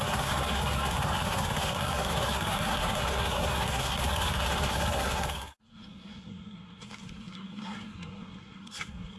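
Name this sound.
water lapping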